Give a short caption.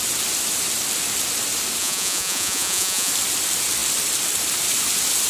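Torrential rain falling steadily on grass and asphalt paths: a continuous, even hiss with no letup.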